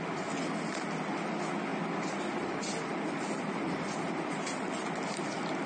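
Plastic set squares and a pencil handled on drawing paper: a light tap about half a second in and a few faint brief scrapes, over a steady background hiss.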